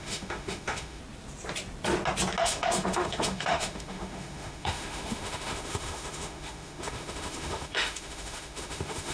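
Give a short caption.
Flat watercolour brush stroking and dabbing across paper in quick scratchy runs.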